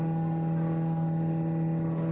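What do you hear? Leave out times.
Ferry boat's engine running under way, a loud steady drone that holds one pitch throughout.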